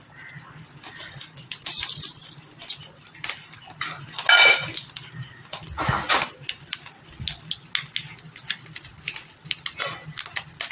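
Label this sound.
frying seeds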